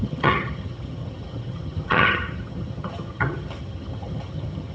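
Kitchen knife knocking on a wooden cutting board while cutting mushrooms: two sharp knocks about a second and a half apart, then two fainter ones, over a low steady hum.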